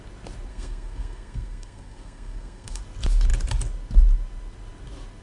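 Typing on a computer keyboard: scattered keystrokes and clicks, with a quicker run of keys about two and a half to three and a half seconds in and a heavier thud just after.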